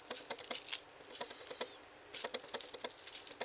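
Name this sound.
plastic bag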